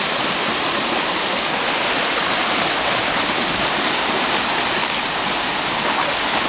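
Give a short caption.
Whitewater of a small forest river rushing over rocks.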